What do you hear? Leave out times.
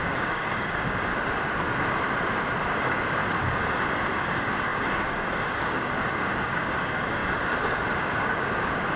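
Whitewater rapids rushing, a steady unbroken noise of churning river water.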